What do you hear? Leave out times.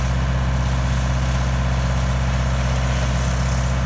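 Deutz Agroplus 70 tractor running at steady PTO speed, driving a Victory 6-inch wood chipper that is chipping branches and blowing the chips out of its chute. A loud, even drone with no let-up.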